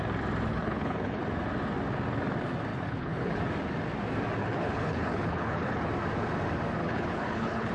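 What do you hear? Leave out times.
Marine MV-22 Osprey tiltrotor flying overhead with its nacelles tilted up in helicopter mode.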